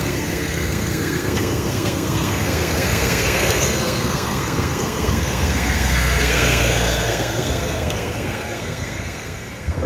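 Road traffic driving past, a steady rumble that grows loudest about six to seven seconds in as a vehicle passes close by.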